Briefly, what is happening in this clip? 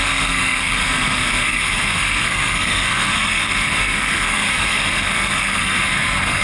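Suzuki GSX-R 1100 inline-four running hard at high road speed, its steady engine note half buried under wind rush on the microphone.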